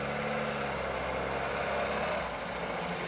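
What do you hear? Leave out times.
UAZ-469's four-cylinder petrol engine revved up and down again and again as the stuck vehicle tries to pull out of deep snow.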